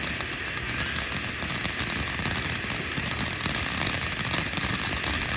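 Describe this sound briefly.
Small fireworks going off in a fast, continuous crackle of pops.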